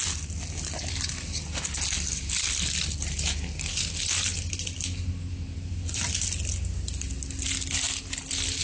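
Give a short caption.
Leaves rustling and crackling in irregular short bursts, over a steady low rumble.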